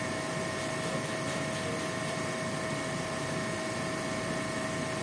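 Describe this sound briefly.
A machine running steadily and without change, a constant hum of rushing noise with a few steady whining tones held throughout.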